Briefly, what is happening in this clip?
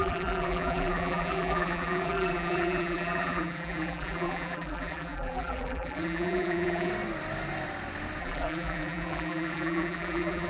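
Komatsu WA40 mini wheel loader's diesel engine running steadily under load while driving a front snow blower attachment.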